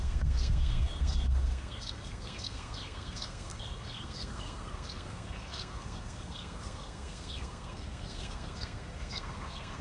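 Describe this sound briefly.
A perched flock of small birds chirping and twittering, many short calls overlapping.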